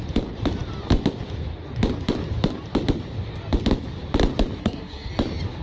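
Fireworks going off at a display: a rapid, irregular run of sharp bangs from bursting shells, several a second, over a steady low rumble.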